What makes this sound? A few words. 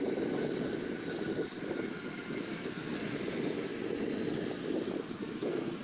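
jet engine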